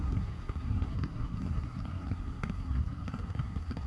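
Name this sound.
motorcycle engine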